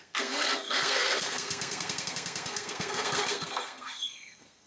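1982 Briggs & Stratton 11 hp single-cylinder flathead engine, cold, catching suddenly and running with rapid firing for about three seconds, then fading and dying out about four seconds in. It won't keep running cold, and the owner answers by setting the carburetor richer, taking it to be running too lean.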